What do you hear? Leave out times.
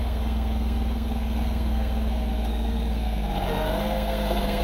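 Massey Ferguson 1020 compact tractor's diesel engine running steadily.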